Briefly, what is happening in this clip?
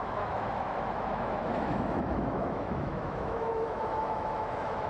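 Steady motorway traffic: heavy lorries and cars passing, a continuous rush of tyre and engine noise that swells and fades as each vehicle goes by.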